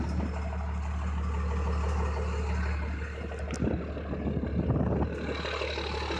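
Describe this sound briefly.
1995 Dodge Ram's 12-valve Cummins 5.9-litre inline-six turbodiesel idling steadily.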